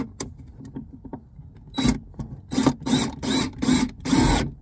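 DeWalt cordless drill/driver driving a screw in about six short bursts of the trigger, its motor whining with each burst; the last burst is the longest. Before the first burst there are a few small clicks of handling.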